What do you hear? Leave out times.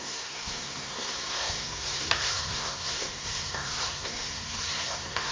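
Diced carrot, celery, onion and garlic sautéing in olive oil in a heavy Dutch oven, sizzling steadily as they are stirred with a wooden spoon.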